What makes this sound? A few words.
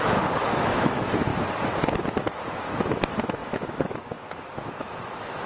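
wind noise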